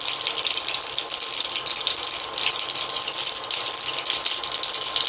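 Mustard seeds spluttering in hot oil in a nonstick frying pan: a dense, irregular run of sharp little pops over a sizzle, the quick crackle that comes as soon as the seeds hit oil that is hot enough. A faint steady whine sits underneath.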